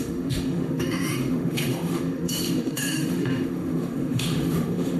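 Close-up crunching of someone chewing crispy fried chicken: about a dozen short, irregular crunches over a steady low hum.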